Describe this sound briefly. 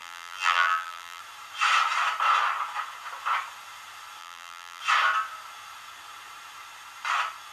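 Sound-decoder effects from a model BR Standard Class 9F steam locomotive standing idle.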